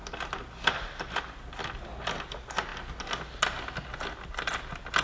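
Light, irregular metallic clicks and clinks, about two a second, as a motorcycle's countershaft sprocket nut is spun down by hand onto the output shaft, just hand tight.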